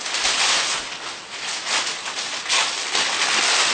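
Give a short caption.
Plastic mattress wrapping crinkling and rustling in irregular bursts as it is handled and pulled off the mattress.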